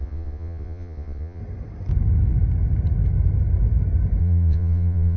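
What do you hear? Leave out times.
City street ambience: a steady low rumble of passing car traffic.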